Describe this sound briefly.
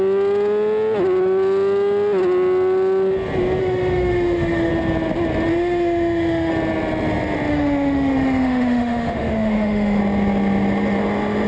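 Motorcycle engine at high revs on a race track.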